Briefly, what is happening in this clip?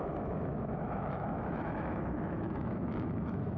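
F-22 Raptor fighter jet flying in afterburner.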